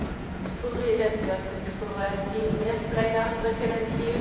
Avenue Fonsny, Sint-Gillis, Belgique - Gare Bruxelles Midi
Bruxelles
Gare Bruxelles Midi
Ambiance
Région de Bruxelles-Capitale - Brussels Hoofdstedelijk Gewest, België / Belgique / Belgien